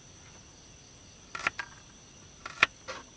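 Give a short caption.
Small kitchen knife cutting shallots on a plastic cutting board.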